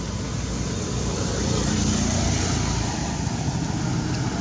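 Steady outdoor background rumble and hiss, swelling slightly about two seconds in.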